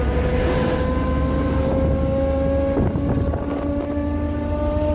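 Cabin sound of an old Lada car under way: a heavy low rumble with an engine-and-drivetrain whine that slowly rises in pitch as it gathers speed, and a few knocks and rattles about three seconds in.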